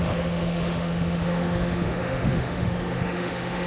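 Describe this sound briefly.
Boat motor running at a steady, unchanging pitch.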